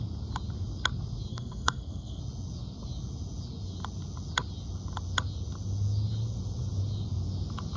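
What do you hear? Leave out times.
Sharp clicks of a stick lighter's trigger being pulled again and again, singly or in pairs, about nine in all, as the nearly empty lighter fails to light. Insects chirr steadily in the background.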